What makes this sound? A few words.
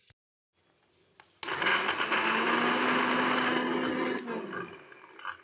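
blender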